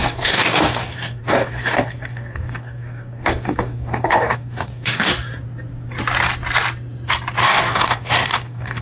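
Handling noise: circuit boards clicking as they are set down, then a thin metal tin knocked and opened, and small capacitors rattling as fingers rummage through it in the second half. A steady low hum runs underneath.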